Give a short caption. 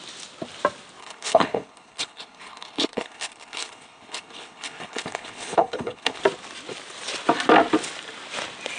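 Wooden poles knocking and clattering against each other as they are pulled from a leaning pile, with footsteps and rustling in forest leaf litter.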